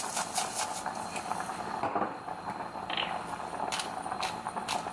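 A pot of seaweed soup boiling hard, with salt shaken in from a container as a quick rhythmic run of ticks, a sharp click about two seconds in, then a pepper grinder twisted over the pot in a few spaced grinding turns.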